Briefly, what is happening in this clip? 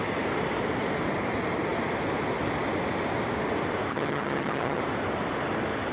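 Water spilling over a lake's weir: a steady, even rush of falling water.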